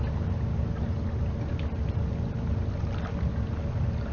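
Fishing boat's engine running at steady cruising speed: a constant low drone with a faint steady tone above it.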